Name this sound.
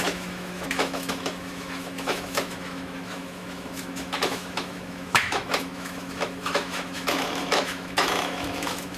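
kitchen tools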